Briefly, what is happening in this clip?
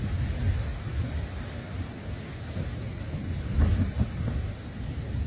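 Wind buffeting the microphone.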